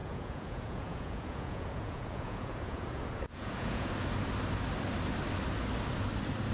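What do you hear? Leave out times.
Steady rush of a river rapid pouring over rocks, mixed with wind on the microphone.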